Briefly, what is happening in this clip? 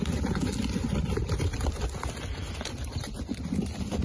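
Hooves of a small flock of Dorper sheep trotting over dry sandy ground: many quick, irregular hoof falls over a low rumble.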